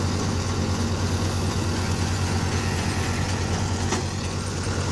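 Four-cylinder diesel tractor driving a multi-crop paddy thresher through its PTO: a steady low engine hum under the even whirring rush of the threshing drum as a bundle of paddy is fed in.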